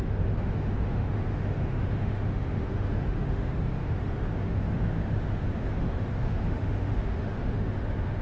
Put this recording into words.
former ndsm shipyard, someone busy with a grinder, magpies (?) on the rattling glass roof, the city, the county & me: june 18, 2014